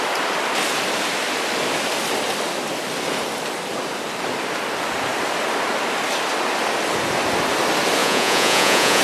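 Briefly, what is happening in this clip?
Ocean surf washing over a rock ledge: a steady rushing of water that swells louder and eases off in slow surges.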